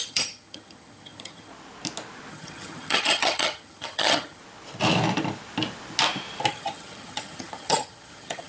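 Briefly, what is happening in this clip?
Irregular small clicks and taps of a screwdriver and fingers working plastic gears on the thin metal chassis plate of a JVC GR-SMX740 camcorder's tape mechanism, some clicks coming in quick clusters.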